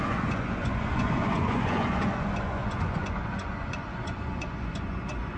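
Hazard-light flasher ticking at an even pace, over a broad vehicle noise that swells about one and a half seconds in and then fades.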